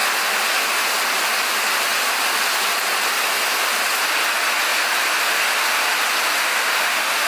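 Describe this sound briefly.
Steady rain falling, an even hiss that doesn't change.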